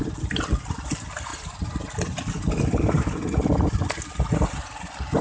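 Irregular splashing and thumps of water as a hooked yellowfin tuna is hauled up at the side of a boat.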